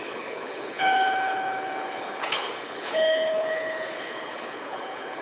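A two-note signal, a higher tone followed by a slightly lower one, each fading over about a second and a half, with a sharp click between them. Underneath runs the steady noise of a parked 311 series electric train.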